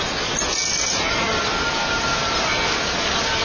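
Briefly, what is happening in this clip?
Birds chirping over a steady outdoor background.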